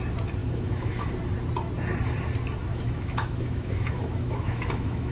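Small candy wrapper crinkling and ticking in the fingers as it is picked at and unwrapped, in scattered light crackles over a faint steady hum.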